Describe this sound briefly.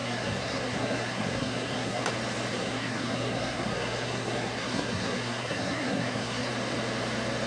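Steady low hum over an even hiss, room background noise from a running machine.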